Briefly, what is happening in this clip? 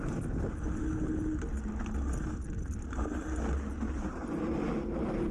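Fat bike riding downhill on a snowy trail: the knobby front tyre rolling over packed snow, with a steady low rumble of wind on the bike-mounted camera's microphone.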